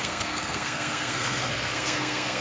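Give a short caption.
Sonalika DI 750 tractor's diesel engine running under heavy load as it hauls a loaded soil trolley, its pitch shifting up and down as it manoeuvres.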